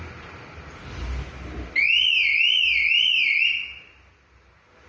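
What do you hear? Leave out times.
Car alarm siren sounding on remote commands: two short high chirps, a single chirp.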